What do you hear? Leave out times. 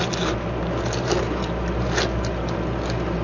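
Plastic spoon stirring and digging through cereal and milk in a plastic cup: scattered light clicks and scrapes.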